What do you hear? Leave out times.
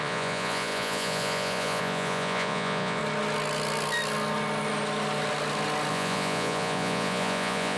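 New Holland FR9060 self-propelled forage harvester running steadily under load as it picks up and chops windrowed rye, its engine and chopping gear giving a constant, even hum of steady tones.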